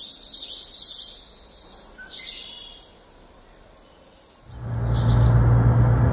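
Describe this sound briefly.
Songbirds singing in short bursts of chirps over a quiet wooded background.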